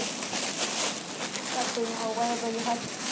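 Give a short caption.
A clear plastic bag crinkling and rustling as a folded hoop petticoat is pushed into it, with cloth rustling. Short voice sounds break in a few times.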